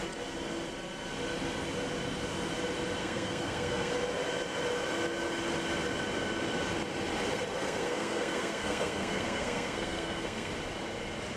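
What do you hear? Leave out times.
Railway noise at a station.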